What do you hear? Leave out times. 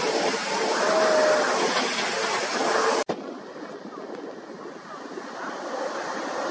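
Jet engines of a Boeing 737 on approach overhead, a steady broad rushing noise.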